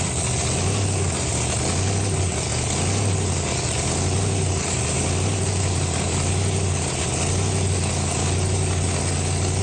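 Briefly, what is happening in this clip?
Rat rod coupe's engine running through open zoomie headers.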